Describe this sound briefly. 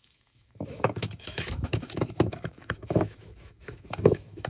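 Gloved hands handling small objects on a desk: rustling with a quick series of clicks and knocks as a metal tin case and USB sticks are picked up and set down.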